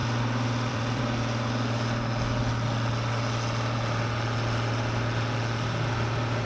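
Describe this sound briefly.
Allis-Chalmers 220's turbocharged six-cylinder diesel engine working under full load as the tractor drags a weight-transfer pulling sled.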